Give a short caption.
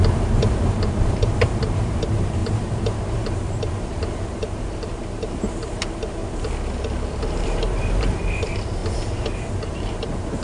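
Car driving on a wet road, heard from inside the cabin: steady tyre and road noise.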